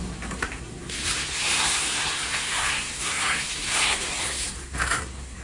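Water poured from a metal bucket into a pool in a heap of sand and cement, splashing in one long pour, then a few shorter splashes near the end: the watering stage of mixing plaster mortar by hand.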